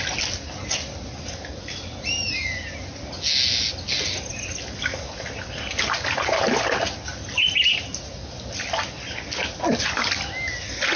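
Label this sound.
water splashing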